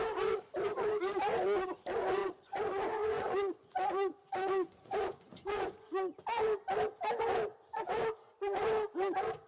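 A pack of English hounds baying, many loud calls overlapping one another without a break.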